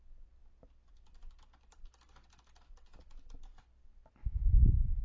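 Typing on a computer keyboard: a quick run of key clicks, followed near the end by a brief, loud low thump.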